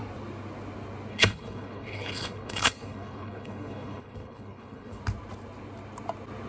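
A metal tin of canned ham being opened and emptied onto a plastic cutting board: two sharp metallic clicks about a second and a half apart with a short scrape between them, then a few lighter knocks as the block of ham is set down.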